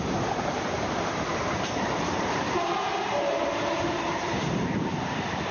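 Two Siemens Desiro electric multiple units, a Class 450 and a Class 444, passing close by on the main line: a steady rush of train noise with a short pitched tone about two and a half seconds in.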